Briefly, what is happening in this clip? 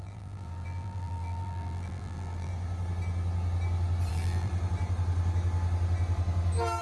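Norfolk Southern six-axle diesel locomotive passing close, its engine a steady low drone.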